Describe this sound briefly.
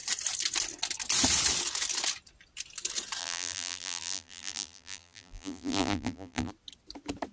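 Clear plastic packaging bag crinkling and tearing as it is handled and pulled open, in irregular bursts with short pauses.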